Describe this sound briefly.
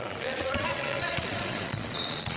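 A basketball being dribbled on a hardwood court, with players calling out to each other, in a large echoing gym.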